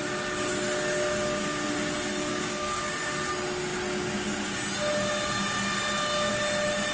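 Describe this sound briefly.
Four-head CNC router at work, its air-cooled spindles whining at several steady pitches over a continuous rushing noise.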